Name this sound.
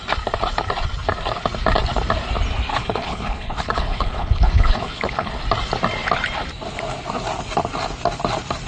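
clicks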